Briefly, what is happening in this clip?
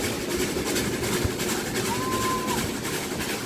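Two steam trains running side by side, heard from aboard one of them.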